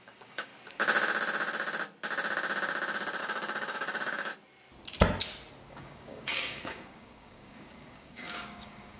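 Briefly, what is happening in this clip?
Blacksmith's hammer striking hot steel on an anvil.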